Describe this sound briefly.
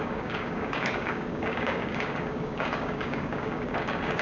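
Ice cubes and a straw clinking against a glass as an iced latte is stirred: light, irregular taps and clicks.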